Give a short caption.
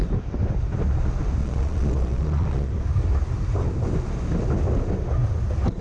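Heavy wind buffeting on an action camera's microphone while a surfboard rides a wave, mixed with rushing and splashing whitewater around the board, with a few sharp splashes.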